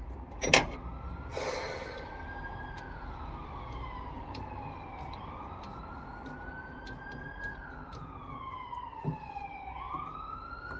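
Emergency vehicle siren wailing, its pitch sweeping slowly up and down over a few seconds per cycle. A sharp knock about half a second in, from hand tools in the engine bay, is the loudest single sound.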